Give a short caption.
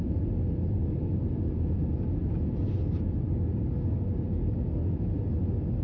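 Airbus A321-211 in cruise, heard from inside the cabin: a steady low rumble of engine and airflow noise, with a few faint clicks.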